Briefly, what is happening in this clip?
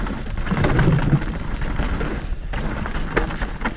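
Mountain bike rolling down a dirt singletrack: steady wind buffeting on the camera microphone and tyre rumble, with occasional knocks and rattles as the bike hits bumps.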